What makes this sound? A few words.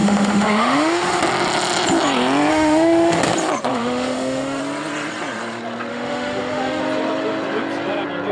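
race car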